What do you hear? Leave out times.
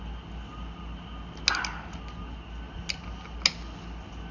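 A few sharp metallic clicks and taps.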